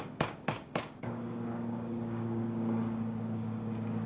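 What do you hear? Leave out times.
Hammer driving nails through the flange of a metal gable end vent.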